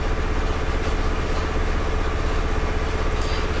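A steady, loud low hum with rapid pulsing and a faint constant tone above it, with no other event. A woman's voice starts right at the end.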